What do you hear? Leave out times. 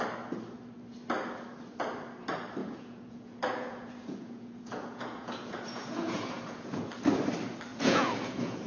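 Ping-pong ball in a rally played with couch cushions instead of paddles.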